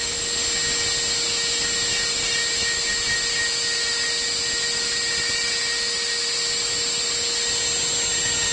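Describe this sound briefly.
Homemade CNC router running, its spindle giving a steady high-pitched whine while the bit carves script lettering into a wooden board. Fainter whining tones come and go as the machine moves along the letters.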